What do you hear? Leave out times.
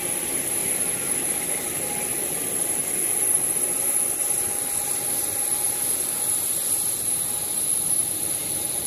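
Steady jet-turbine whine and rush of a parked jet airliner on the apron.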